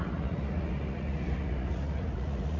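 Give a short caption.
Steady low hum of a Hankyu 1000-series electric train standing at a station platform.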